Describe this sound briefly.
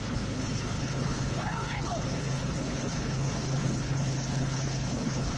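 Open off-road vehicle's engine running steadily as it drives along a dirt track, a continuous low drone with road noise.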